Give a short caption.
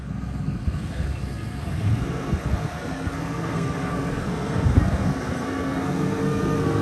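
1997 Ford F-250 pickup's engine running.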